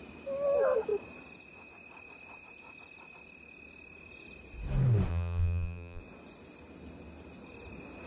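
Lionesses' soft contact calls to their hidden cubs, signalling that it is safe to come out: a short wavering call about half a second in, then a lower, louder call around five seconds in.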